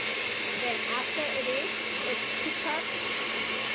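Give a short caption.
Oster countertop blender running at a steady speed, puréeing tomato, onion, garlic and chicken bouillon with water into a liquid, with a steady motor whine.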